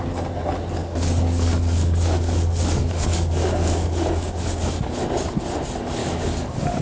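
Paint roller on an extension pole rolling driveway paint over rough concrete: a repeated rasping scrub with each stroke. A low steady hum runs underneath and stops about five seconds in.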